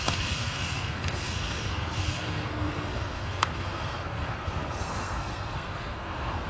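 Loaded coal hopper cars of a CSX freight train rolling past: a steady rumble of wheels on rails, with a couple of sharp clicks.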